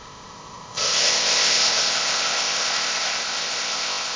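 Cold cream poured into a hot pot of fried onion and spices: the soft frying sizzle jumps to a loud, steady hiss about a second in as the cream hits the pan.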